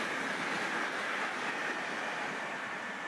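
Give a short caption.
Freight train hauled by an E483 electric locomotive passing through at speed.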